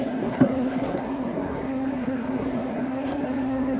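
Silicone spatula stirring thick rice-flour and coconut-milk batter in a stainless-steel pot, with a few faint clicks and a small tap about half a second in, over a steady low hum.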